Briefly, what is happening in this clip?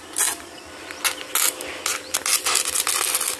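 Stick welder arc crackling and sizzling in short, irregular bursts as tack welds are struck on a steel-pipe gate frame.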